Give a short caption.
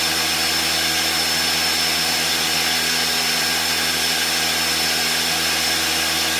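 Countertop blender running steadily at high speed, pureeing a thin jerk sauce until smooth.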